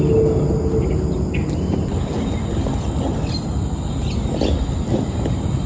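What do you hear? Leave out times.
Outdoor ambience: a steady low background rumble.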